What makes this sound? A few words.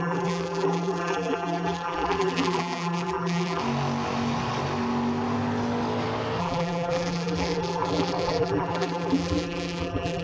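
drag car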